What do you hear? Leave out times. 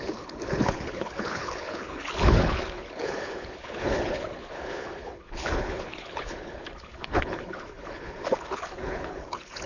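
Sea water washing and splashing against shoreline rocks, with scattered knocks and handling noise close to the microphone.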